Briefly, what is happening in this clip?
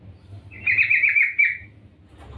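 Female yellow-vented bulbul (trucukan) calling for a male.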